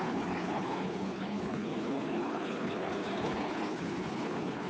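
A pack of BriSCA F1 stock cars racing, their V8 engines blending into one loud, continuous engine noise that holds steady.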